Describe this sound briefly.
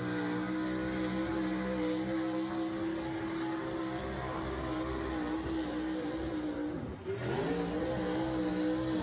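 Pulling truck's engine at full throttle on a truck pull.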